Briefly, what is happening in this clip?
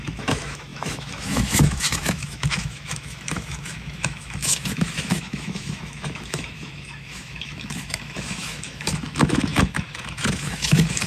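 Paper being handled for a scrapbook collage: irregular rustling and crinkling of paper, with scattered light taps and sharper clicks.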